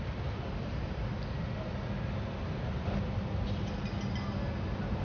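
Airport terminal background: a steady low rumble with a constant hum, unbroken throughout, with a few faint light ticks about four seconds in.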